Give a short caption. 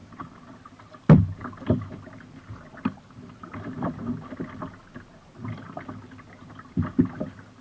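Double-bladed kayak paddle stroking and splashing in calm water, alternating sides, with several sharp knocks.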